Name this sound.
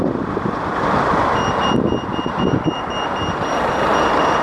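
crossing signal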